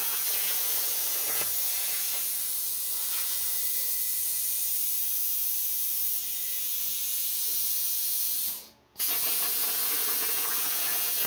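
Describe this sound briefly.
Plasma cutter on a CNC table cutting sheet steel.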